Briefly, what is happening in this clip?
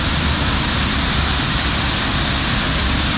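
Steady rush of water cascading down the walls of the 9/11 Memorial's reflecting pool.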